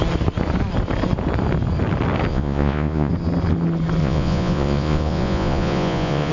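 DJI Phantom quadcopter's motors and propellers buzzing up close, with wind rumbling on the microphone in the first half. From about four seconds in, the buzz wavers up and down in pitch as the motors change speed.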